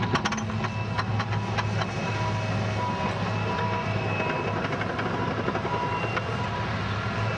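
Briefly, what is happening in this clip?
Cat 963C tracked loader's diesel engine running steadily under load as it pushes its bucket into a pile of topsoil, with high squealing tones that waver in pitch.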